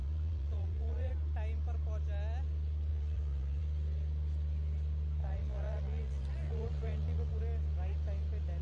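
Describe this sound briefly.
A loud, steady low hum that does not change in level or pitch, with faint voices of people now and then.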